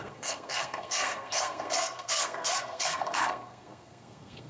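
A screw being turned in to fasten the blue end cover back onto a Westinghouse portable generator. There are about nine short scraping strokes, roughly three a second, which stop about three and a half seconds in.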